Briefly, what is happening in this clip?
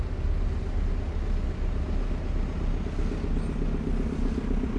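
Heavy diesel road-works machinery running: a concrete mixer truck and a wheel loader.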